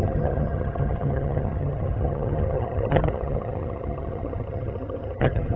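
A steady mechanical hum carried through the water, with two sharp knocks, one about three seconds in and one near the end.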